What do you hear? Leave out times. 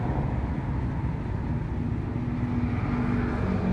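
Road traffic on a wet road, with a steady low rumble.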